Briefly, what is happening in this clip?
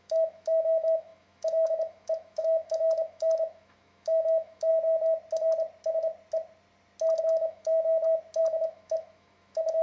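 Morse code sent on an iambic paddle key: a single steady mid-pitched sidetone keyed in quick dits and dahs, run together into letter and word groups with short pauses between them. The paddle's contacts click faintly with the elements.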